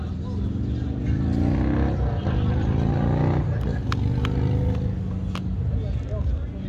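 A car engine revving, its pitch climbing steadily for about three seconds and then dropping off sharply as the throttle is released. A few sharp clicks follow.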